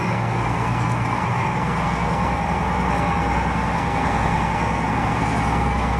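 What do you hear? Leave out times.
Small car ferry's diesel engine running steadily.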